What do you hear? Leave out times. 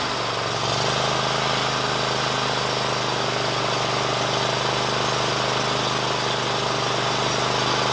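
The 747cc Kohler V-twin engine of a 2016 Bad Boy ZT Elite zero-turn mower, running steadily and loudly just after starting on fresh oil.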